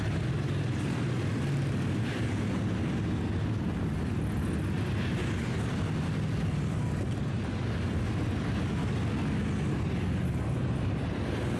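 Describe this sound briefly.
A long procession of motorcycles, mostly Harley-Davidson V-twin cruisers, riding past together in a dense, continuous engine drone mixed with road noise.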